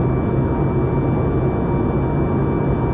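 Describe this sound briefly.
Steady cabin noise of a Boeing 737 MAX 8 in flight: the rush of jet engines and airflow from its CFM LEAP-1B engines, with a low hum and a thin, even high tone running through it.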